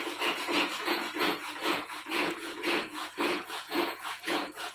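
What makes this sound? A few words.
cooking gravy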